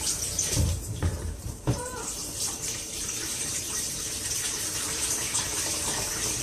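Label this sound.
water tap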